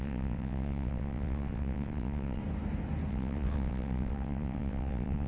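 Steady low engine drone with a constant hum that does not change.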